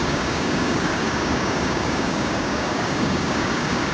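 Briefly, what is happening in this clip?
Steady, even rushing noise with no pitch, rhythm or breaks.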